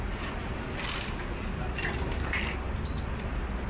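Tennis string being handled and pulled through a racket frame on a stringing machine: several brief rustles and small clicks over a low steady hum, with a short high beep about three seconds in.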